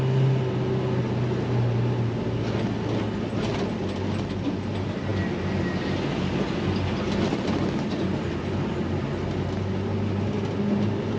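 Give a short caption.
International 4600 dump truck's naturally aspirated 7.3 L IDI V8 diesel running steadily while the loaded truck is driven.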